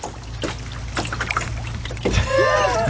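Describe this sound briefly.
A fly swatter smacking at black flies: several sharp slaps.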